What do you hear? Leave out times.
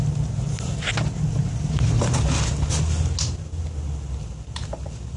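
Plastic bottle of Slime tube sealant squeezed by hand to push the sealant through a tube into an electric unicycle's tyre valve: scattered clicks and crackles of the plastic.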